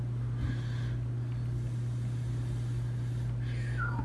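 A steady low hum with a faint hiss above it, unchanging throughout.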